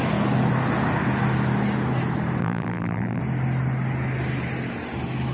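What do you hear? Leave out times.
Road traffic.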